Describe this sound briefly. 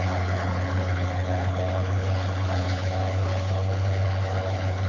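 Valmet farm tractor's diesel engine running steadily under load, driving a PTO forage chopper that grinds dry corn stalks into animal feed.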